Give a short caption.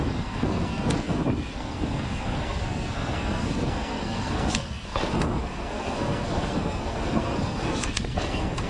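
Mountain bike riding a dirt singletrack trail, heard from a GoPro mounted on the rider: a steady rushing rumble of wind on the microphone and tyres rolling over dirt, broken by a few sharp knocks and rattles from the bike.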